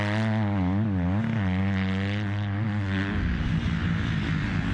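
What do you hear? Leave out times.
Motocross bike engines revving up and down repeatedly over a steady engine drone.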